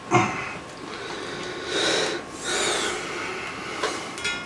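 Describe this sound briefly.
Adhesive tape being pulled off the roll and laid along the arch frame by hand: several short noisy bursts of peeling tape, with a few sharp handling clicks in between.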